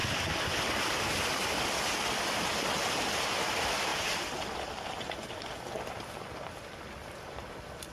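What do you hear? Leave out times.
Water rushing and splashing along the side of a Toyota Land Cruiser as it drives through a shallow river.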